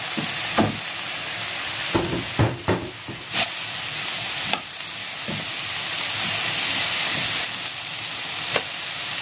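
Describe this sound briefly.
Shredded cabbage and onion sizzling in oil in a nonstick frying pan.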